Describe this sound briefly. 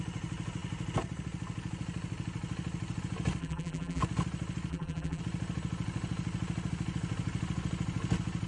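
Bajaj Dominar 400 single-cylinder engine idling with an abnormal knocking from the engine.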